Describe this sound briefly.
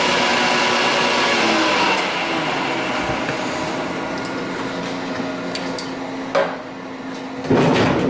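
Grizzly G0602 CNC lathe boring the inside of an aluminium tube with flood coolant spraying, a steady loud machining noise.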